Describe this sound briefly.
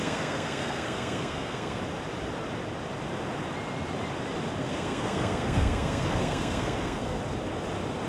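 Sea waves breaking and washing over large shoreline boulders.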